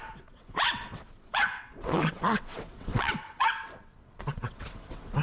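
Shetland sheepdog barking in play: a run of about six sharp barks over the first four seconds.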